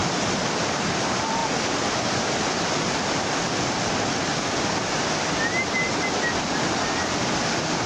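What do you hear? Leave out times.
Loud, steady rushing of a fast-flowing, muddy river tumbling over rocks.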